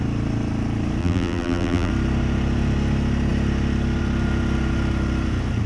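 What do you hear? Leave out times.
Off-road vehicle engine running loud, revving up and holding in two long pulls.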